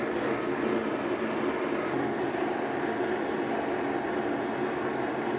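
Gas torch flame burning with a steady, even rushing hiss as it heats a steel knife spring to red heat for hardening.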